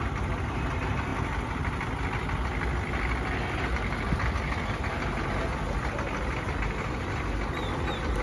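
Engine of a small Chevrolet short school bus, converted into a chicken bus, running steadily at low speed as the bus rolls slowly past.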